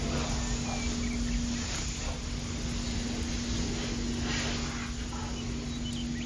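Small electric water pump motor running with a steady hum, with a hiss of spray over it, as it puts out a small fire.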